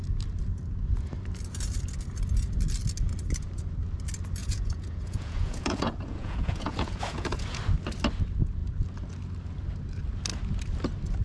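Metal wire and hooks of a multi-hook fishing rig clinking and jangling as they are handled, the clinks bunching in the second half. Under them runs a steady low rumble of wind on the microphone.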